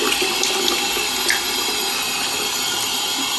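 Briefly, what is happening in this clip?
Water running steadily from a single-lever bathroom tap into the sink as hands are rinsed under the stream.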